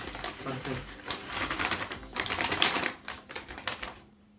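Potting soil mixed with compost pouring out of a plastic pouch into a pot, a dense crackly rattle of falling soil with the bag crinkling; it stops about four seconds in.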